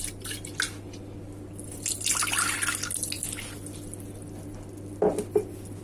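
Boiling water poured briefly into a glass bowl to rinse out the leftover wheat mixture, with a few small clicks before it and two knocks near the end.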